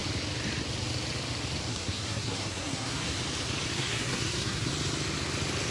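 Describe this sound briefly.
Motorcycles and minibuses driving through shallow floodwater: small engines running as tyres swish and splash through the water. Several rushes of spray come and go as vehicles pass.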